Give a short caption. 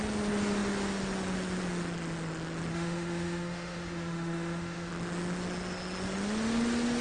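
Motor and propeller of a radio-controlled model airplane, heard up close from under the plane: a steady drone whose pitch rises and falls with the throttle.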